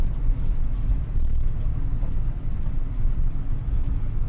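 Ashok Leyland 1613 truck's diesel engine running at road speed, heard from inside the cab as a loud, steady low drone with road noise.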